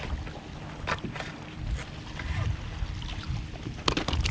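Handling noises on a plastic sit-on-top kayak: low bumps with some wind on the microphone, then a quick run of sharp knocks near the end.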